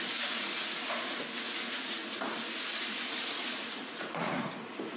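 Whiteboard eraser rubbing marker notes off the board: a steady scrubbing hiss with a few faint ticks, then a single sharp knock about four seconds in.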